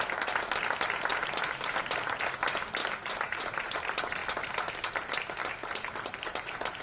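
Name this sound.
applause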